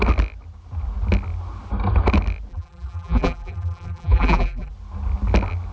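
Racing eight under way, heard from its rigger: sharp knocks about once a second, the oars working in the oarlocks through the stroke, over a steady low rumble of water and wind on the microphone.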